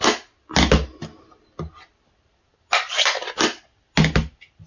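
Plastic ink-pad lids snapping shut and the pads being handled and set down on the table: a series of sharp clicks and taps in several short clusters.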